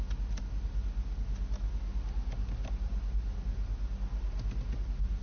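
Keystrokes on a computer keyboard as a search word is typed: scattered short clicks in small clusters with pauses between, over a low steady hum.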